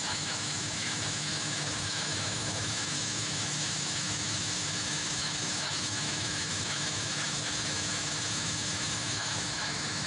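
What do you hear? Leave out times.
3 kW fiber laser cutting thin sheet metal: a steady hiss of the assist-gas jet from the cutting head as it cuts.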